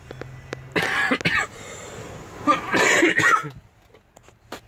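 A man coughing twice: once about a second in, and again, louder and longer, around three seconds in.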